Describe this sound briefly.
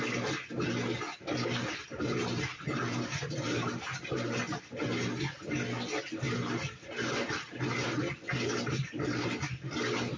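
Whirlpool WTW4816 top-load washer in its wash stage, agitating the load.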